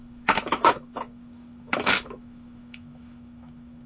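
Clear photopolymer stamps and acrylic stamp blocks clacking as they are handled and set down on the work mat: a few sharp clicks, the loudest just under a second in and about two seconds in.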